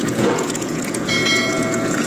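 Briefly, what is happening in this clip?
Water pouring steadily from an electric kettle into a steel pot of rice and broth, splashing into the liquid.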